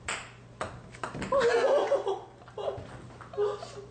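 A ping pong ball bouncing on a hardwood floor: three sharp ringing ticks in the first second and a half, coming closer together as the bounces shorten. Then comes a person's laughter, the loudest sound, near the middle, with softer laughing sounds near the end.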